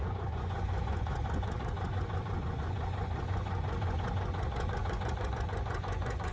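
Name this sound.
tractor engine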